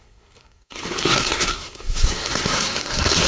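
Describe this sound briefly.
Wind rumbling on the microphone.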